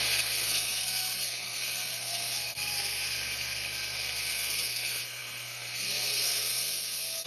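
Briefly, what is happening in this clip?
A belt grinder grinding a steel blade: a steady high hiss of the abrasive belt on the steel over the motor's low, even hum.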